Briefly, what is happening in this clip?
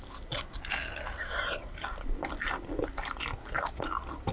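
A person eating a crisp pan-fried Korean dessert: repeated crunchy bites and chewing, with many small crunches and mouth clicks.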